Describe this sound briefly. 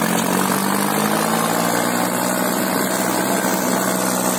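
Diesel tractor engines of a New Holland 3630 and an Arjun Novo 605 running steadily during a tractor tug-of-war, held at speed under the strain of the pull.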